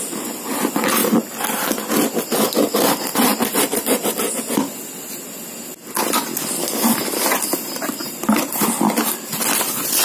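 A blade scraping and slitting through packing tape on a cardboard box, a string of scratchy strokes and clicks. After a short pause there is a sudden sound as the box is opened, then the cardboard flaps are handled and paper packing rustles and crinkles.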